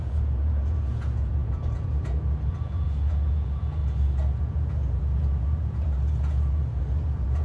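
A steady low rumble, with light clicks and knocks from an aluminium extension ladder as a worker climbs down its rungs.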